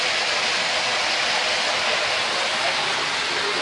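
Steady sound of water falling and splashing between granite boulders at a waterfall.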